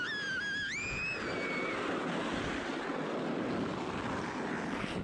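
Sled sliding fast down an icy, snow-covered slope: a steady, loud scraping rush of the runners over the crust, with wind on the helmet camera. In the first two seconds a rider lets out a high, wavering squeal that jumps up in pitch about a second in.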